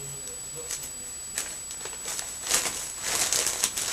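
Wrapping paper and gift bags rustling and crinkling as a kitten plays among them, in an irregular run of short bursts that starts about two seconds in.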